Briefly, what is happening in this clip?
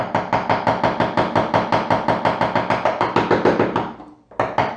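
Hand file rasping across the teeth of a frame saw blade clamped in a vise.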